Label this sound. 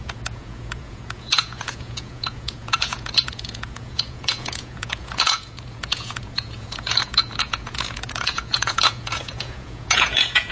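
toy pieces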